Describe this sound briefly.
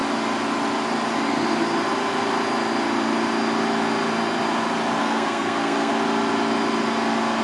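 R46 subway train standing at a station platform, its on-board equipment giving a steady mechanical hum with several low tones.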